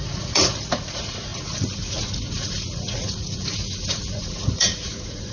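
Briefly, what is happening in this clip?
Slotted steel spatula stirring a thick fenugreek-leaf gravy in a pan over a low sizzle of frying. Several sharp clicks of the spatula on the pan come through.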